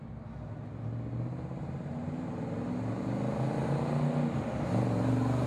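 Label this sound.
car engine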